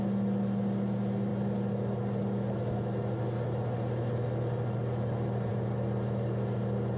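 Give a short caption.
Rikon bandsaw running steadily with a low hum.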